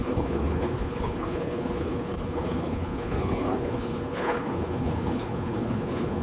Soundscapes > Urban
Public address system announcing arrival to Atemajac train station in Guadalajara, México.
ambience, field-recording, Guadalajara, train, urban